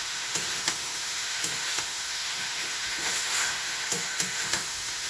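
Potatoes, brinjal, small puti fish and onion flower stalks sizzling in oil in a metal kadai while a metal spatula stirs them. The spatula scrapes and knocks against the pan several times over the steady frying hiss.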